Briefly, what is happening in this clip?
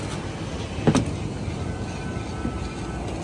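Steady low rumble of street traffic.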